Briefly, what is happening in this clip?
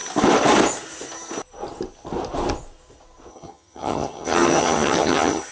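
RC crawler truck with two brushed electric motors clawing up split firewood logs on its winch line.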